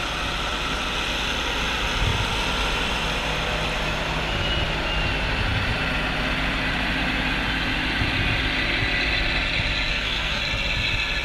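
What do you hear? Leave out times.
Timberjack log skidder's diesel engine running steadily under load as it drags a large log across soft ground.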